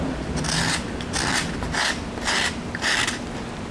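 An X-Acto blade in a homemade wooden handle slicing into a wood blank: a series of short cutting strokes, about one every half second, the last a little after three seconds in.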